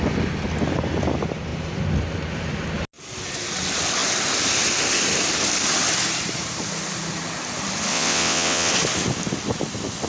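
Road noise inside a moving car for about three seconds. Then, after a sudden cut, small waves wash up on a sand beach and run back, with wind on the microphone.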